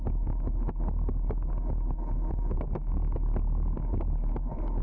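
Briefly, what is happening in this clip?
Heavy wind buffeting on the microphone of a camera riding on a moving bicycle, with a deep road rumble and frequent small clicks and rattles as the bike goes over bumps.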